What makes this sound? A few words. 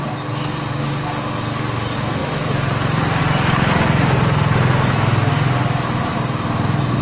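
motor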